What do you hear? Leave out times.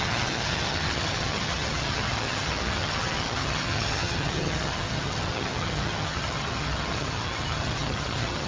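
Steady rain falling, an even hiss, over a low steady rumble.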